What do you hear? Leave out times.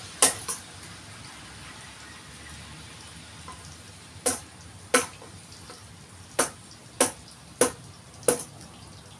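Hand tool chopping into a forest red gum log.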